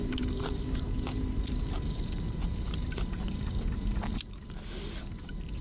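Outdoor rice-field ambience: a steady low rumble with a thin, steady high whine over it. Scattered sharp clicks run through it, the loudest about four seconds in, and there are a couple of brief hissy rustles near the end.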